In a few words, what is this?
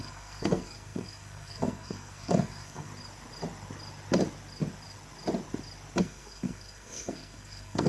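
footsteps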